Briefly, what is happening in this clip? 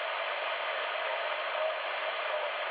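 CRT SS 9900 CB radio receiving 27.555 MHz on upper sideband, its speaker giving a steady hiss of band noise between transmissions.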